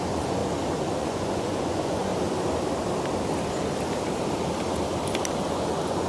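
Steady rushing of river water running past the wading angler, with a couple of faint metal clicks from a chain fish stringer being handled about five seconds in.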